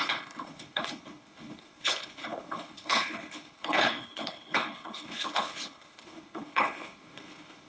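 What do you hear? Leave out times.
Rusty steel pipe vise parts being handled and shifted by hand: irregular metal clicks and knocks, some with a short ring.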